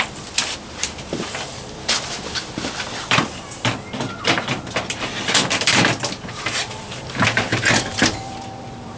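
Storm door being handled and set into an entry door frame: an irregular string of knocks, clacks and rattles of its frame against the casing, busiest about halfway through.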